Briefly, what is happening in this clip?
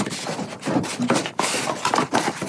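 Cardboard packaging rustling and scraping as a plush toy pony is pulled out of its box.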